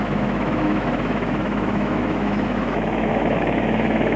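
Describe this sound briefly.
Twin-turbine Westland Wessex helicopter running steadily in flight.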